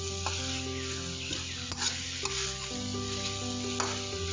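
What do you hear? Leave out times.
Okra and baby corn stir-frying in a hot wok: a steady sizzle with frequent scrapes and clacks of a metal spatula against the pan as it tosses the vegetables.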